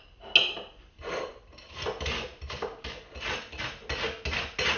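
A table knife scraping butter across crisp toast in short rasping strokes, roughly two a second, with a sharp clink of the knife against the glass butter dish about half a second in.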